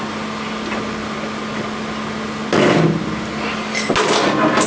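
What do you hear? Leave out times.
Screwdriver working the long spring-loaded screws on the aluminium CPU cover plate of an IBM z9 mainframe processor board: scattered metallic clicks, taps and scrapes.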